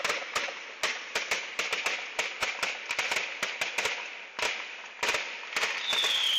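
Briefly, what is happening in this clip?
Fireworks going off.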